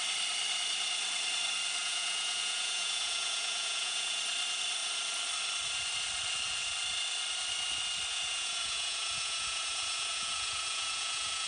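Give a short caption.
Belt sander running with a steady high-pitched whine as a steel brake-disc blade blank is ground against the abrasive belt.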